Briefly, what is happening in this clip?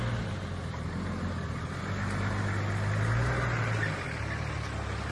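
Nissan Patrol's TD42 straight-six diesel engine revving up and down in repeated bursts as the four-wheel drive crawls over rock ledges.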